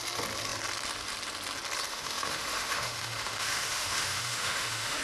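Onions cooking in milk and cornflour sizzle steadily in a two-handled nonstick pan, with a wooden spatula stirring and scraping through the mixture.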